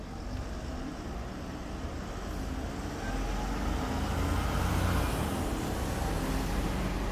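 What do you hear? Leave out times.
City street traffic: road vehicles passing by over a steady low rumble.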